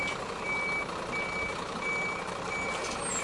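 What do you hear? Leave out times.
A fire truck's reversing alarm sounding a steady series of high, evenly spaced beeps over the truck's engine running as it backs a boat trailer down a ramp into the water.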